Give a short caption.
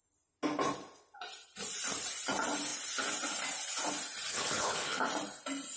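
A metal slotted spoon scraping and knocking against a steel kadhai as chopped tomatoes are stirred into frying vegetables, over a steady sizzle of hot oil.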